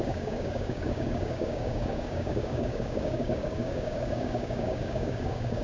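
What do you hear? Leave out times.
Steady, muffled underwater rumble and crackle of pond water picked up by a submerged camera, with no clear events standing out.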